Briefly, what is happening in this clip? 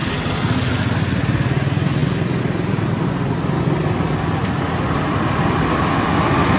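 Motor traffic: a steady engine hum.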